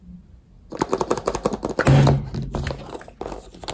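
A plastic surprise egg being handled: starting about a second in, a quick run of plastic clicks and rattles, loudest about two seconds in.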